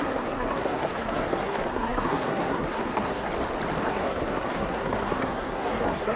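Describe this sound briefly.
Stream flowing over rocks: a steady, even rush of running water.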